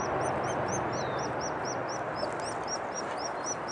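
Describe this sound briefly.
White-headed woodpecker chick begging from the nest cavity.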